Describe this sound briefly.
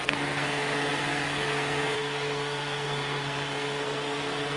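DeWalt portable band saw (DWM120) running steadily with its blade cutting through steel plate.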